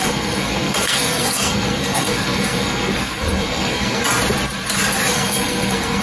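A metal spatula scraping and knocking against a frying pan as vegetables are stir-fried, with a few sharp clinks about one, one and a half and four and a half seconds in, over a steady low hum.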